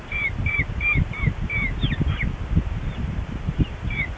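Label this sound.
falcon chick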